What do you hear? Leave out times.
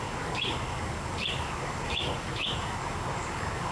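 A small bird calling.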